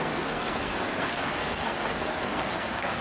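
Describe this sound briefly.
Steady heavy rain falling on a flooded street.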